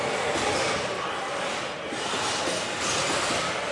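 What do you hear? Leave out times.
Thirty-pound combat robots driving and ramming each other in an enclosed arena: a continuous clatter of scraping and repeated knocks and bangs against the floor and walls.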